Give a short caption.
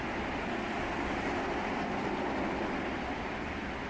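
City street ambience: a steady low rumble of traffic.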